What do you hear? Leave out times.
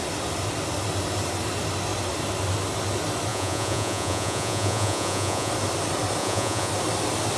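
Jet engines of a Boeing 737 Business Jet running on the ground, a steady rushing roar that grows slightly louder.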